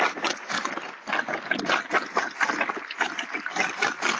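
Large crowd applauding, many hands clapping together in a dense patter.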